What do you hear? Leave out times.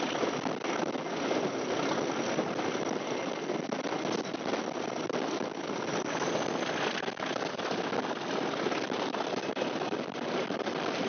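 Diesel locomotive hauling a train, heard from an open window just behind it.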